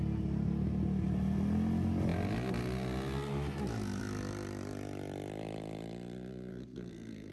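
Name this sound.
ATV engine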